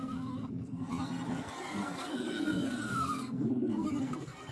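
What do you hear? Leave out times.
Electric motors and gear drives of 1/10-scale RC crawler trucks whining as they climb, the pitch rising and falling with the throttle and dropping out briefly a few times.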